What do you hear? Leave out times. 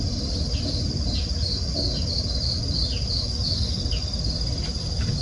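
Crickets trilling in a steady, high, unbroken chorus, with faint short chirps now and then.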